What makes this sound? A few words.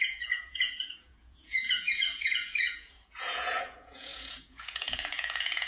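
bird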